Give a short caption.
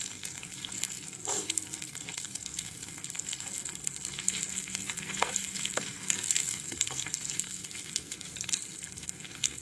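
Hot cooking oil with leftover flour-batter crumbs sizzling and bubbling in a wok.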